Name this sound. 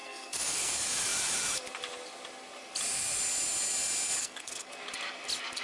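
cordless drill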